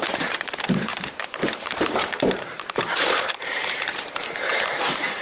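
Irregular knocks, clatter and rustling of objects being moved and stepped among while a handheld camera is carried through a room, with a louder rushing noise about two and a half seconds in.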